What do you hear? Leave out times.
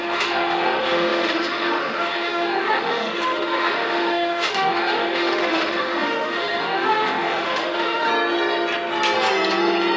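Church bells rung in changes, English full-circle change ringing: a steady, unbroken run of bell strikes, each note ringing on under the next.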